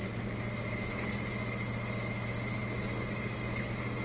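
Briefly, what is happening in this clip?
Car engine running steadily as the car drives slowly along a road.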